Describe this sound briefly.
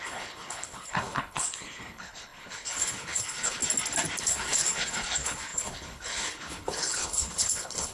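Two Boston terriers playing rough.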